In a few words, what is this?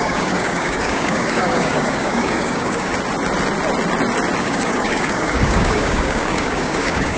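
floodwater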